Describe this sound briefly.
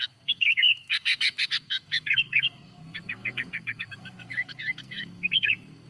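Sooty-headed bulbul (kutilang) calling: a busy series of short, bright chirping notes in bouts, broken by a few fast rattling runs.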